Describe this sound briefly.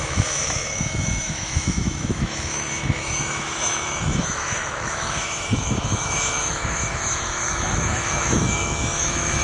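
Align T-Rex 600E electric RC helicopter in flight, its motor and rotors making a steady whine.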